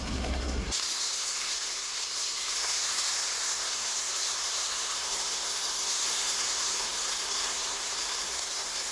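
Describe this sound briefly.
Chicken pieces with onions and pomegranate seeds sizzling in oil in a shallow iron pan.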